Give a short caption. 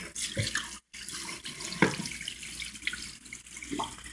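Tap water running into a sink and splashing over a small dog's wet coat as a hand rinses her, with scattered splashes.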